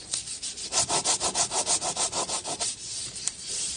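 Pen tip scratching across paper in rapid short strokes, about eight a second, for a couple of seconds.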